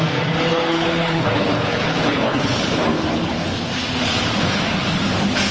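Loud, harsh scraping and grinding as one cruise ship's hull and balconies rub along another's, picked up by a phone microphone. Wavering low droning tones sound through the first second and a half, and the noise grows harsher in stretches later on.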